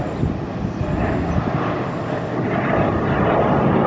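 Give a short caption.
Jet engines of a Batik Air Boeing 737-800 (CFM56-7B turbofans) as the airliner lands, with a steady rush on final approach.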